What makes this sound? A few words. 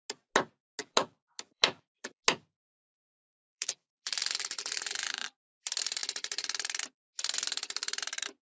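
magnetic balls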